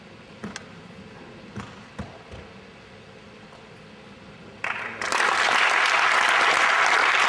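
A few faint knocks, then a group of people clapping loudly, starting about four and a half seconds in and running on to the end.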